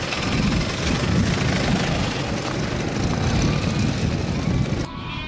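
Sidecar motorcycle engine running as the rig rides up and pulls to a stop. The sound cuts off abruptly near the end.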